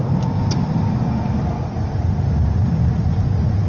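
Low, uneven outdoor background rumble, of the kind distant traffic or wind on the microphone makes, with two faint clicks under a second in.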